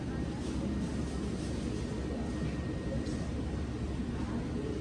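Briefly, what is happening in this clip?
Steady low background rumble with a faint, thin high tone running through it: the even room noise of a shop.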